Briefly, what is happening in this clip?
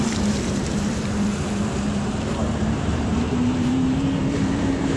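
Jet ski engine running as the craft carves circles on open water.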